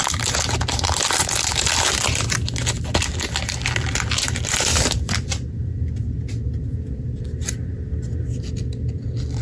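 Foil wrapper of a Pokémon Fusion Strike booster pack being torn open by hand, crackling and crinkling for about five seconds, then only a few faint ticks.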